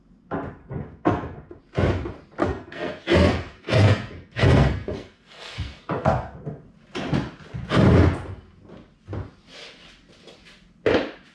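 Irregular knocks and thumps against the panels of an IKEA PLATSA wardrobe as a HJÄLPA clothes rail is fitted inside it. The loudest come around the middle and again about two-thirds through.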